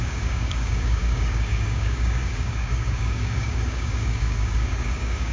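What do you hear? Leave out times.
A steady low background rumble with a faint constant hum over it and no distinct events.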